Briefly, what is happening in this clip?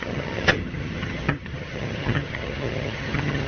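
Fireworks display: a steady rushing hiss under sharp bangs of bursting shells.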